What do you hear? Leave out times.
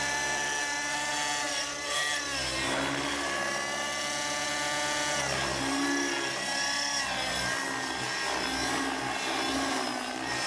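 Aeolus 50 nitro RC helicopter flying: its two-stroke glow engine and rotor blades run at a high whine whose pitch keeps rising and falling as the helicopter is thrown through aerobatic manoeuvres.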